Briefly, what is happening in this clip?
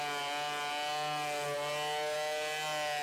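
Yojimbo 300-watt electric finishing palm sander running on a plywood board: a steady, loud motor hum.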